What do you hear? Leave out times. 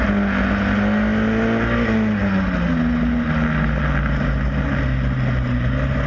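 Onboard sound of a Superstox racing stock car's engine at speed.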